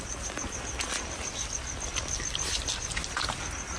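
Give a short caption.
Cricket chirping steadily in a fast, even pulse, with a few faint clicks and rustles over a low background rumble.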